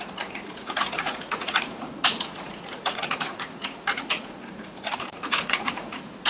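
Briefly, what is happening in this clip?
Typing on a computer keyboard.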